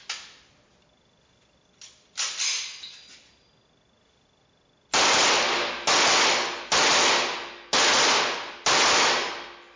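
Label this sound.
carbine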